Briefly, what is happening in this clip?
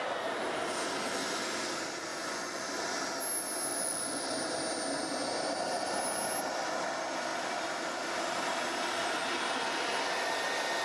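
Radio-controlled model F-16 jet's engine running steadily.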